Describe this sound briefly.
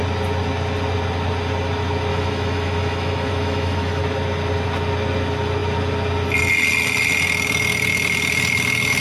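Vertical milling machine running.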